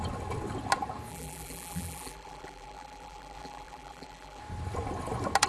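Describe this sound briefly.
Scuba diver breathing through a regulator underwater.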